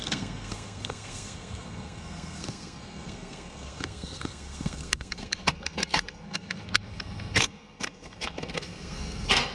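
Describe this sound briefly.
A steady low mechanical hum of running machinery under handling noise.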